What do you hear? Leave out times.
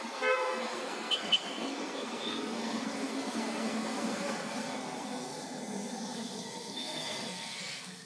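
Steady city road traffic.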